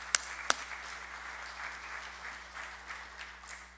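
A church congregation applauding, with a few sharp, close claps standing out in the first second; the applause thins out toward the end.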